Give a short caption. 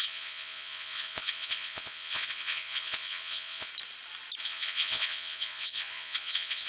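Irregular small cracks, clicks and scrapes as a cured carbon-fibre part is prised and popped free of its mould with a screwdriver.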